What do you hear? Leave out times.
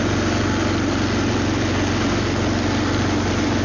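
ATV engine running steadily under way, a constant low hum.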